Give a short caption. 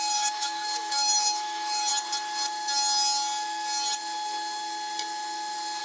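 A Taiyo jointer's cutterhead runs with a steady whine while a board is pushed across it, the cut coming as a rapid, uneven rasp.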